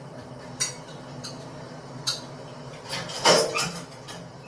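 A few sharp clinks of an eating utensil against a dish, the loudest cluster about three and a half seconds in.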